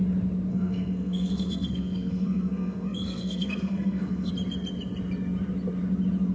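Bald eagles calling in short bursts of high, quick chittering notes that fall in pitch, a handful of times about every one to two seconds, over a steady low hum.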